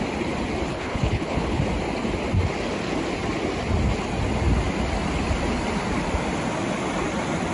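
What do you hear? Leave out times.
Steady rush of a mountain river's flowing water, with occasional low bumps of wind on the microphone.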